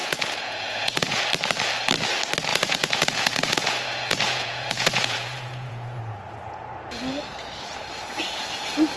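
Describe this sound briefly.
Consumer firework fountain spraying with a steady, loud hiss.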